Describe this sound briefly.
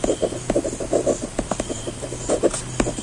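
Pen writing on paper: faint, quick scratching strokes with a few sharper ticks, over a steady low hum.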